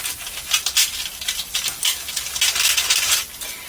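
A paper wipe rubbed firmly back and forth over glued paper scraps, a run of quick scratchy rustling strokes. It presses the scraps into the glue and wipes off the excess from the top.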